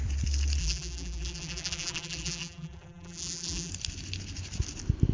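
Dry sand and grit pattering as it is poured and sifted through a plastic colander: a dense, continuous crackle of fine grains. A low steady hum lies under it for the first few seconds.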